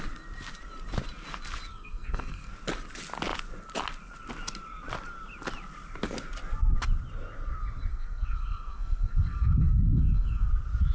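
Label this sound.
footsteps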